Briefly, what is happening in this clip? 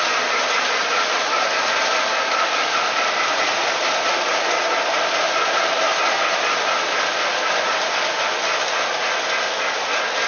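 Lionel O-gauge model trains running on three-rail tubular track.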